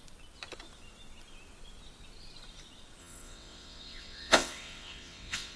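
Arrows being shot from a bow at a fallen tree: sharp cracks of the released string and arrows striking the wood. A faint one comes near the start, the loudest about two-thirds of the way in, and another a second later.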